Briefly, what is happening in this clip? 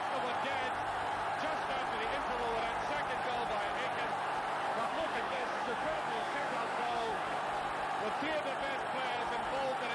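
Large football stadium crowd cheering and chanting without a break, a mass of voices celebrating a goal.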